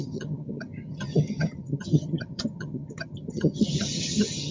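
Scattered, irregular clicks and ticks inside a car's cabin as it slows for a right turn, over a faint low hum, with a short hiss about three and a half seconds in.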